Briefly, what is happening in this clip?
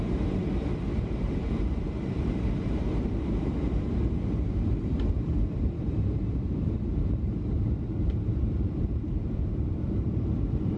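Cabin noise of a Boeing 737-500 taxiing, its CFM56 engines running at low taxi power: a steady, even noise strongest in the low range.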